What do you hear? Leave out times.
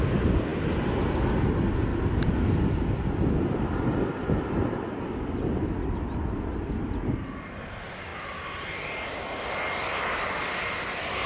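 Airbus A321 jet airliner taking off.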